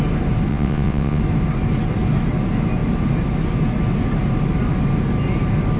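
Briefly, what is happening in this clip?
Steady cabin noise of a Boeing 777-300ER airliner in flight: the even rush of engines and airflow, with faint steady hums above it.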